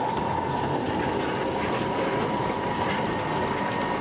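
Snowdon Mountain Railway rack-and-pinion train running on the mountain line: a steady rumbling rattle with a high whine held throughout.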